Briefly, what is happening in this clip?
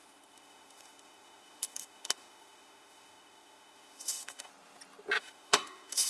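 Sharp metallic clicks and taps of a small sterling silver petrol lighter and its parts being handled and worked on with hand tools.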